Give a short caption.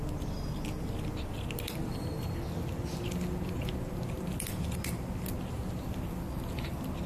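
A cat chewing dry kibble.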